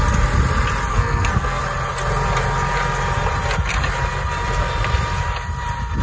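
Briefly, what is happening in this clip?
New Holland tractor's diesel engine working steadily under load while pulling a five-furrow Dowdeswell reversible plough through the soil, with a faint steady whine over the engine note.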